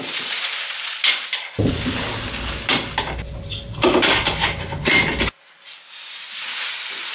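Plastic wrap and cardboard packaging rustling and crinkling, with scattered knocks and clatters, as a large display screen is unpacked from its box. The sound breaks off for a moment about five and a half seconds in.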